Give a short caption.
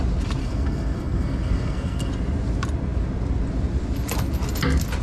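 Scattered light clicks and small rattles of hands working on an under-sink ABS plastic drain fitting.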